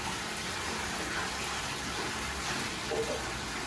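Water running steadily into a bathtub from the tap.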